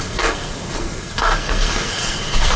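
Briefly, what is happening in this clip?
A few faint, irregularly spaced clicks and knocks from a hard plastic jerkbait being handled.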